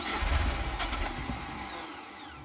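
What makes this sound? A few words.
boat engine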